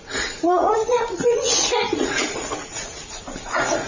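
A child's voice, a second or two of indistinct talk, then quieter with a few short clicks near the end.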